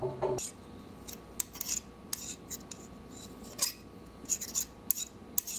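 Irregular short, sharp scrapes and clicks, about a dozen, dry and high-pitched. A low steady hum cuts off just after the start.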